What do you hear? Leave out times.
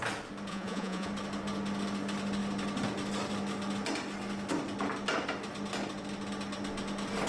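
Convection microwave oven humming steadily, with scattered knocks and clatter of a metal baking tray being set inside.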